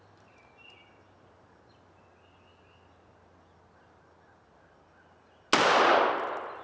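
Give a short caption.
A single 300 Blackout rifle shot, firing a 230-grain cast lead bullet into ballistic gel.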